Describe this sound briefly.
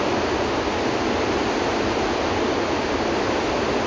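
Floodwater discharging through the eight open spillway gates of Kaw Dam: a steady, loud rush of churning water.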